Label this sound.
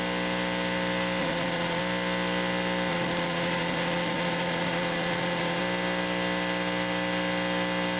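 electrical hum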